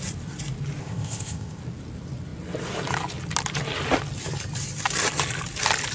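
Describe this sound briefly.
Hands crushing and crumbling soaked red dirt blocks in a basin of muddy water: irregular gritty crunching and crackling mixed with wet sloshing.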